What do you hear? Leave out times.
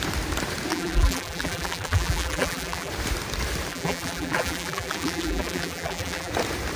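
Light rain falling outdoors: a steady soft hiss with scattered drop ticks, while gusts of wind buffet the microphone now and then.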